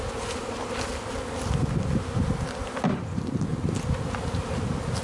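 Honeybees buzzing around the hives of a bee yard, a steady hum. Low bumps run through the middle, with one sharp knock about three seconds in.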